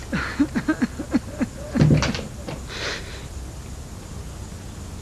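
A man sobbing: a run of short, choked sobs, a louder cry about two seconds in, then a sharp breath.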